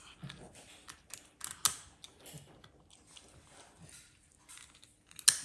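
A raccoon chewing and crunching a nut: irregular sharp clicks and crunches, with the two loudest about two seconds in and near the end.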